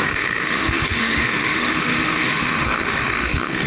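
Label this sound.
ATV engine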